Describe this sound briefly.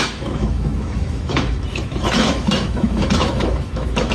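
Aluminium pressure cooker lid being set on the pot and its handle turned to lock it shut: a series of metal clanks and scrapes.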